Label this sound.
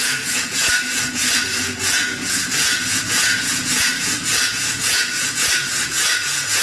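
folding gate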